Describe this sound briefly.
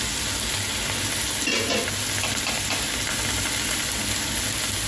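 Mud crabs frying and sizzling in hot olive oil with onion, garlic and ginger in a steel wok, stirred with a wooden spatula that now and then scrapes and knocks against the pan.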